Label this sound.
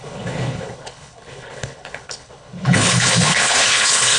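water tap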